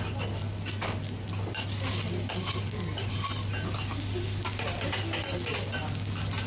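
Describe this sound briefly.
Metal teppanyaki spatulas clicking and scraping on a hot iron griddle while food sizzles, over a steady low hum.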